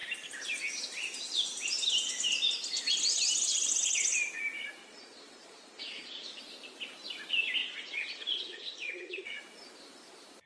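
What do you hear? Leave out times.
Birds chirping and singing in quick, high, repeated phrases, with a high buzzing trill in places.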